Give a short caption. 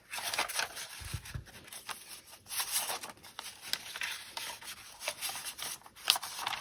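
Paper rustling and crinkling as hands handle and slide pieces of paper ephemera into a paper pocket.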